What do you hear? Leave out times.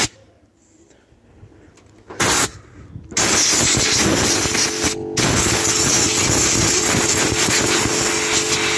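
Compressed air hissing from an old Soviet blow gun as it blows dust out of an opened semi-automatic welder. The hiss stops abruptly again and again as the trigger is released.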